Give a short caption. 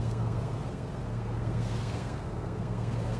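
Steady low drone of marine diesel engines from the tugboats towing a cargo ship, heard across open water, with soft gusts of wind on the microphone.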